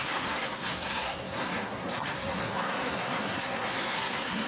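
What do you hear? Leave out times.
Komatsu excavator engine running with a steady whine while its arm crunches and clatters through the wreckage of a timber and concrete building.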